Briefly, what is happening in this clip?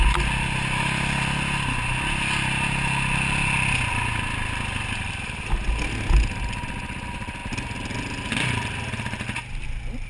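Dirt bike engine running on a trail ride, rising and falling with the throttle.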